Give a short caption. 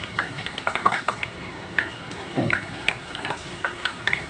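Gram-flour-battered, crumb-coated bread sandwiches sizzling in hot oil in a shallow frying pan as they are slid in one at a time, with irregular crackles and pops.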